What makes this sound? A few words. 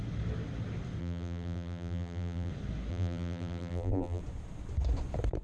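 background rumble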